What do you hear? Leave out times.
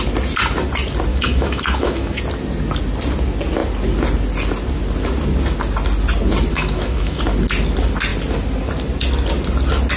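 Close-up eating sounds of a person chewing rice with curried bamboo shoots and greens: wet chewing and lip smacks, with sharp mouth clicks at irregular intervals, over a faint low hum.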